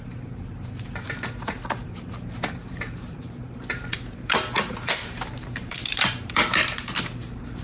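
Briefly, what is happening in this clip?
Irregular light clicks and taps of a TH350 transmission's steel valve-body spacer plate and gasket being shifted and pressed into alignment by a gloved hand.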